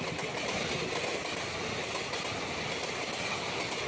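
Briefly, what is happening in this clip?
Passenger train hauled by an Indian Railways WAP-series electric locomotive approaching at speed.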